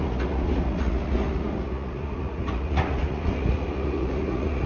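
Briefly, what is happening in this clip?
Melbourne C-class (Alstom Citadis) tram running along street track: a few clicks of wheels over track joints.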